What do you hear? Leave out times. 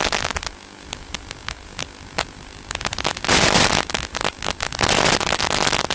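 Static hiss from the audio channel of an analog FPV video receiver.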